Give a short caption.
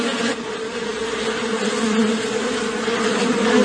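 Honeybee swarm buzzing, a steady low hum.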